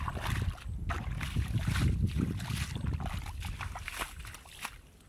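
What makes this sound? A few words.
footsteps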